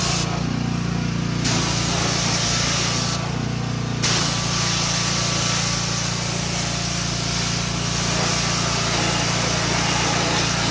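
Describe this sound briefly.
Pressure washer running and spraying water onto a car's wheel and tyre: a steady motor hum under a hissing jet.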